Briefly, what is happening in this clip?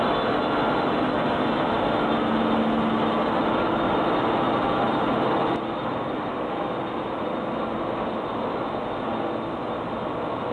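Steady, dense machinery noise from a running aluminium rod continuous casting and rolling (CCR) line, with a hum at a few steady pitches.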